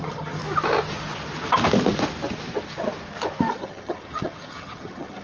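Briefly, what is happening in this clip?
A flock of chickens clucking.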